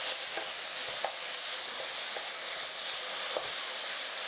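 Sliced chicken breast and julienned ginger sizzling steadily in hot oil in a non-stick wok, stirred with a wooden spatula that gives a few light scrapes and taps against the pan.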